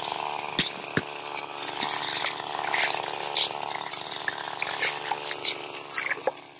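Slotted ice scoop dipping into a freshly augered hole in lake ice, scraping and splashing as it skims out slush and ice chips, in quick short strokes. A power ice auger's motor runs steadily underneath and fades out near the end.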